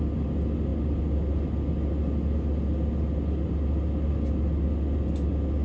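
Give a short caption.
Steady cabin noise of a jet airliner in flight, heard inside the cabin: a constant low rumble of engines and rushing air that holds an even level throughout.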